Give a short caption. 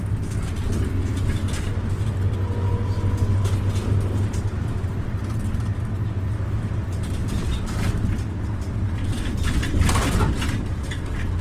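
Scania OmniLink city bus heard from inside: the steady low drone of its rear-mounted diesel engine.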